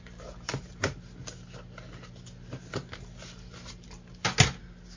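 Sheets of planner stickers being handled and sorted through: a few light paper rustles and taps, with a louder sharp double tap near the end, over a low steady hum.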